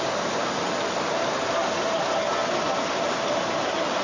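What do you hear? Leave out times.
The lift-hill drive of a Mack water coaster running with a steady whine.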